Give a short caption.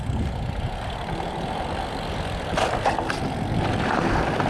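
Mountain bike riding over rock.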